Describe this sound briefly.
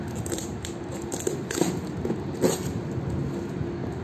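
A parcel's plastic and paper wrapping and packing tape torn and crinkled by hand.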